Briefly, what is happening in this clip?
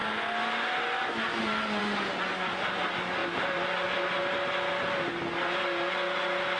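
Renault Clio N3 rally car's 2.0-litre four-cylinder engine heard from inside the cabin at racing speed on a circuit lap. The engine note climbs and drops between corners, with a few brief breaks at the gear changes.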